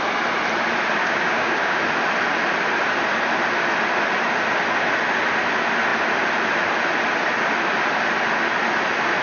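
Steady rushing noise of air streaming past an airliner's cockpit at cruise, heard from inside the flight deck.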